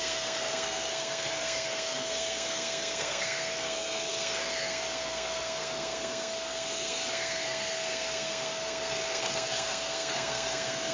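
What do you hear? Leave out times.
Shark vacuum running steadily, with a steady whine over its suction rush, as its crevice tool sucks up sequins and confetti, the pieces crackling and rattling up the tube now and then.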